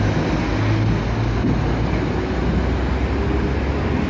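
Northern Class 195 Civity diesel multiple unit pulling away and receding, its diesel engines a low steady drone that fades about three and a half seconds in. One brief knock just under one and a half seconds in.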